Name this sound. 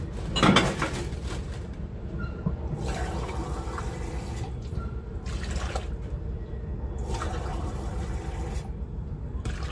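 knife chopping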